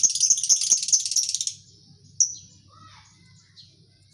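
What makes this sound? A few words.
lovebird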